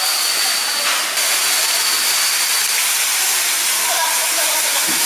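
Steady background hiss with faint, distant voices; the hiss shifts abruptly about one and a half seconds in.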